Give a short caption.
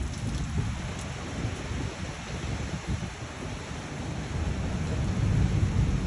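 Heavy rain and hail beating down in a thunderstorm, with strong wind in the trees.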